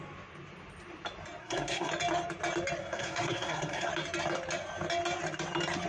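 A metal spoon stirring syrup into milk in a stainless steel tumbler, clinking quickly and repeatedly against the sides so the tumbler rings. The stirring starts about one and a half seconds in.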